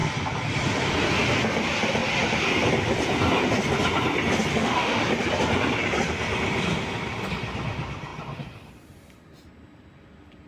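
Electric-hauled container freight train running past on the rails, its wheels clattering over the rail joints; the sound fades away about eight and a half seconds in.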